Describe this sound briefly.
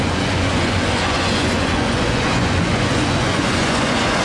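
Norfolk Southern double-stack intermodal freight train passing at speed: a loud, steady roll of the well cars' wheels on the rail.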